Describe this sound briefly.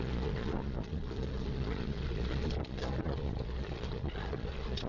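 Wind buffeting the microphone of a cyclocross bike being raced over rough ground, with frequent short knocks and rattles from the bike.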